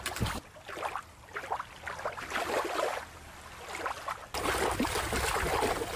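Shallow water sloshing and splashing as a plastic toy shark is swished through it by hand, with a quieter watery stretch in the middle and the hardest, loudest splashing near the end.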